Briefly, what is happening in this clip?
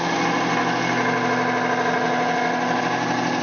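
RP330 resurfacing machine running, its rotating cutting head hand-fed across the deck of a Ford Transit / Citroen Relay 2.2 TDCi cylinder block with coolant water pouring onto the cut. It makes a steady motor hum with a few steady tones under a continuous hiss of cutting and water. The cutter catches the face only at some points, a sign that the block is warped.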